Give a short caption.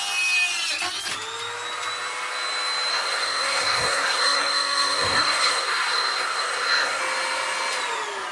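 A handheld rotary tool's cut-off wheel grinding through a steel rod, its motor whine sagging and wavering in pitch under the load.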